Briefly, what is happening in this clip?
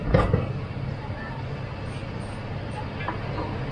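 Steady rushing noise from the stove under a pot at a rolling boil with a steamer tier on top.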